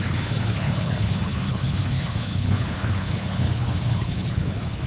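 Steady low rumble with an even hiss above it: unbroken outdoor background noise.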